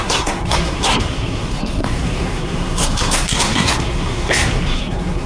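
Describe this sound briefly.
Irregular short clicks and rustling scrapes coming in quick clusters.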